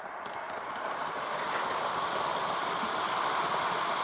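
Garden-scale model train, an electric diesel locomotive with a rake of goods wagons, running on the rails with a steady rumble of wheels and motors that grows louder as it approaches. It cuts off abruptly just before the end.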